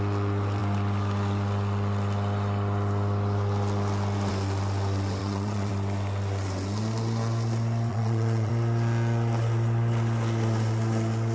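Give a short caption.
Stihl 235 battery lawn mower's electric motor and spinning blade running with a steady hum.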